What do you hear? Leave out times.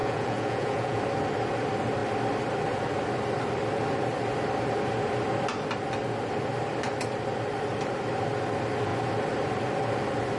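A loud, steady mechanical hum, like a running fan.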